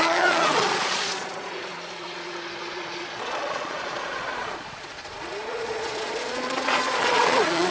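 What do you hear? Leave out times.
ProBoat Blackjack 29 RC catamaran speed boat's 1800kv brushless electric motor whining at speed on a 4S LiPo, over a hiss of spray. Its pitch keeps sliding down and back up as the boat runs and turns.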